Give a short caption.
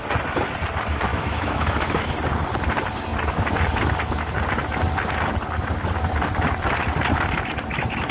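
Open river boat under way: its engine running steadily, with wind buffeting the microphone and frequent short knocks throughout.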